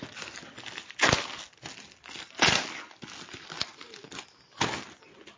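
A utility knife cutting through layers of clear packing tape and cardboard on a parcel, with steady crinkling and tearing of the tape. There are three louder cutting strokes about one, two and a half and four and a half seconds in.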